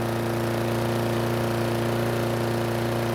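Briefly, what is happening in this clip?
Yard Machines push mower's small single-cylinder engine pull-started, catching on the one pull and rising to a steady run that sounds pretty good.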